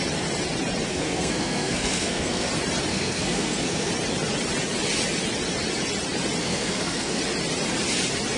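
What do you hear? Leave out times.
Flash-flood torrent of muddy river water rushing, a loud, steady noise of water with no let-up.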